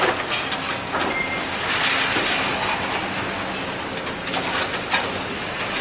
Proler SW scrapyard, Buffalo Bayou, Houston, Texas